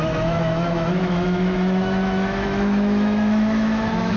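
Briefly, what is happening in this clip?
Hyundai i30 N TCR touring car's turbocharged four-cylinder engine heard from inside the cockpit at racing speed.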